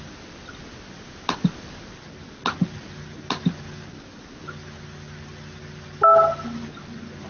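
Three quick double clicks about a second apart, then a louder short ringing clink that dies away within half a second.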